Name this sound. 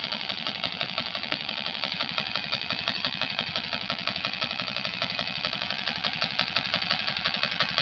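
engine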